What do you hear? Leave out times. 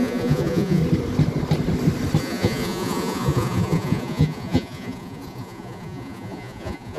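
ScotRail Class 170 Turbostar diesel multiple unit passing at speed: a steady engine drone with many sharp clicks from the wheels over the track.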